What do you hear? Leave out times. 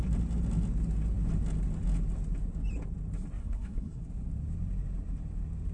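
A car's engine and tyre noise heard from inside the cabin while driving on brick paving, a steady low rumble whose engine note rises and falls with speed.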